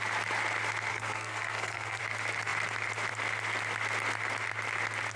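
Audience applauding, a dense steady clapping, with a constant low electrical hum underneath.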